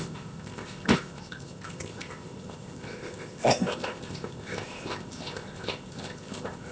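Huskies lapping dog beer from plastic cups: quick, irregular wet lapping and dripping, with a couple of louder clicks against the cups.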